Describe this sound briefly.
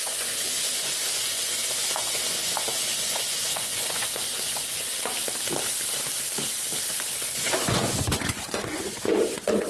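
Pork pieces sizzling as they fry in an electric cooker's non-stick pot, stirred with a wooden spoon that clicks against the pot now and then.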